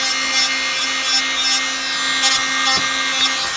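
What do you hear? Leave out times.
Electric nail drill running steadily.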